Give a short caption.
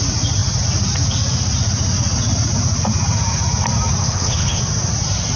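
Steady, high-pitched drone of insects.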